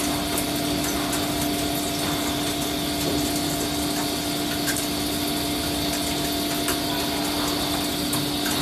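Metal lathe cutting a positioning cone under a coolant stream: a steady machine hum with a high whine over the hiss of cutting and coolant, with a few sharp ticks.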